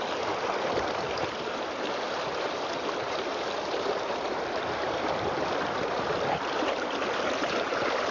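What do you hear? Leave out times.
River water running: a steady, even rush of flowing water.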